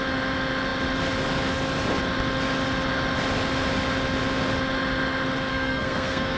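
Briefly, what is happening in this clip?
Electric outrunner motor and 8x6 propeller of a Bixler 1.1 foam RC plane running in flight, heard from the onboard camera with wind rushing past.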